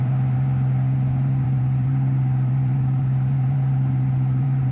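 Extra aerobatic plane's piston engine and propeller running steadily, heard from inside the cockpit: a constant low drone with one strong deep tone that does not change.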